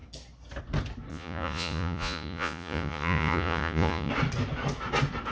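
Black Labrador retriever panting rapidly, getting louder after about a second as the dog comes right up to the microphone.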